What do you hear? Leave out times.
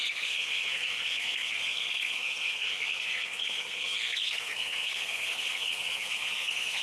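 A large flock of broiler chickens in a shed, thousands of birds calling together as a dense, continuous high-pitched chorus.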